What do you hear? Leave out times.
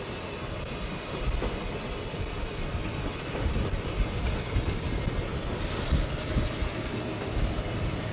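Cab sound of Bulleid West Country class light pacific 34092 City of Wells under way: the steam locomotive running, heard from inside the cab. It grows louder and more uneven.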